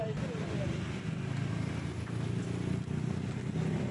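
Hot oil sizzling steadily in a deep fryer as banana spring rolls fry in a wire basket, over a constant low rumble.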